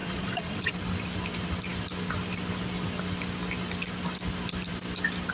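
Cat eating seared salmon from a bowl: faint, irregular wet smacks and clicks of chewing, coming thicker about four and a half seconds in.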